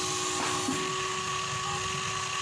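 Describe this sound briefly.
Huina RC excavator's electric motors whining as it dumps its bucket and slews round.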